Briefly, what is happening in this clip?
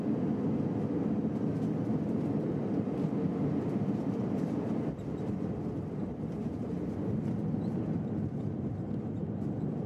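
Cabin noise of an Airbus A319 with CFM56 engines on final approach and landing, heard beside the wing: a steady, loud rush of engine and airflow noise.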